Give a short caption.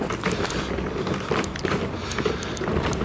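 Wheelchair wheels rolling over cobblestones, with a rough rumble and many irregular clicks and rattles.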